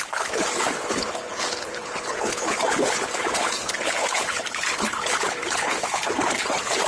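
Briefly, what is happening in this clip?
Dogs wading through shallow river water, with irregular splashing.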